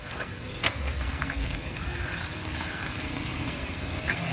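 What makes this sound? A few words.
animal call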